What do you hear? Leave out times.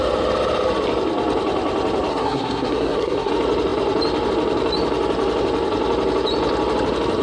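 Motorcycle engine running steadily as the bike rides along, a continuous even hum with no change in revs.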